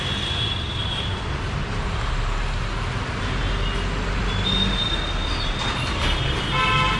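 Busy street traffic: a steady rumble of engines and road noise.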